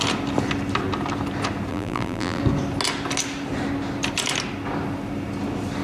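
Sharp clicks and taps of small hard parts being handled, in three short clusters, over a steady low hum.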